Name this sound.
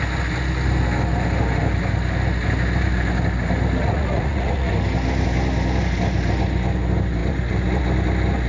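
car engine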